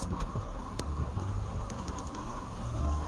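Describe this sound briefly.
Heavy rain drumming on a car's roof and windshield, heard from inside the cabin, with a few sharp drop impacts.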